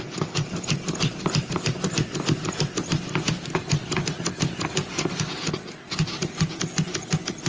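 Hand-cranked wooden dog automaton, whose works are a flap moved by a magnet, clicking rapidly and evenly, about five clicks a second, as the crank is turned; the clicking stops briefly about five and a half seconds in, then resumes.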